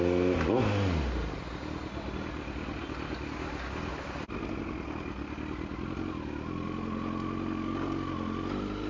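Kawasaki Z900 inline-four engine, heard from the rider's seat, revving up briefly, then dropping quickly as the throttle closes about a second in, and running low and steady as the bike rolls slowly over a rough road.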